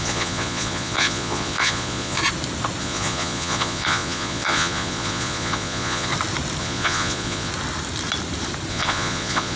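Bannock dough frying in hot oil in a camp skillet: a faint sizzle with irregular sharp ticks and pops as a spatula presses and flattens the dough in the pan.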